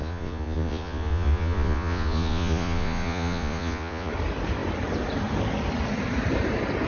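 Wind buffeting a handheld camera's microphone outdoors, a continuous deep rumble with a wider hiss that gets heavier about half a second in.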